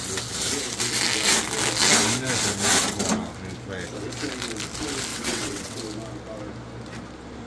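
Clear plastic wrap crinkling as it is pulled off a radio-controlled truck's body. The crinkling is loudest from about half a second to three and a half seconds in, then fades to lighter handling noise.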